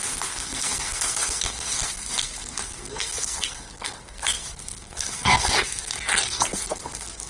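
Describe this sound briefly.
Close-miked eating sounds: wet chewing, smacking and sucking.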